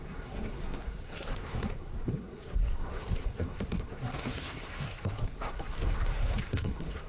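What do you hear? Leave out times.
A boat's twin outboard motors running low, a steady rumble under wind on the microphone, with a few short knocks.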